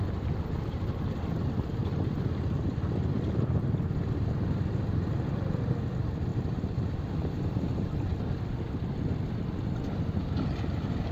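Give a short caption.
Motorcycle running at low speed over a rough dirt road.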